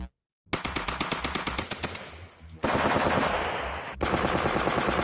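A water-cooled Vickers heavy machine gun firing .303 rounds in short bursts of rapid automatic fire, a fast, even rattle of shots. The bursts stop and restart twice.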